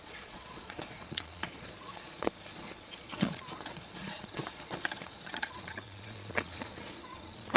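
Skinning work on a hanging beef carcass: a knife and hands working the hide, giving scattered clicks and knocks, with a quick run of several loud knocks near the end.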